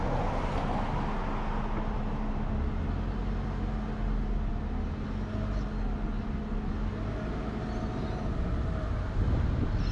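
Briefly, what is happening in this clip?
Car driving on city roads.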